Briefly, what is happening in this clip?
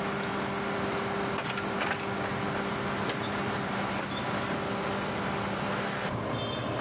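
GEU-20 (GE U20C) diesel-electric locomotive's engine running steadily as the locomotive rolls along the yard track.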